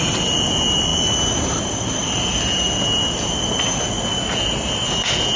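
Steady high-pitched drone of rainforest insects: several shrill tones held together over a faint background hiss, with one sharp click about five seconds in.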